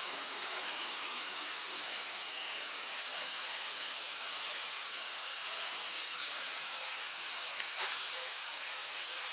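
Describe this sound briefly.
A dense, steady chorus of cicadas buzzing, with light rain falling on the water under it.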